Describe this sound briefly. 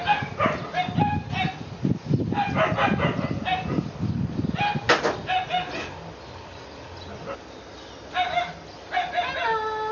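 Repeated short, high-pitched animal calls coming in quick clusters.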